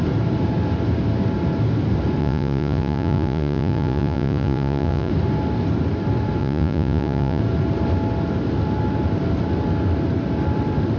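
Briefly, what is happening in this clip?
Boeing 787 jet engines at takeoff thrust heard from inside the cabin, a loud steady roar mixed with the rumble of the wheels rolling down the runway.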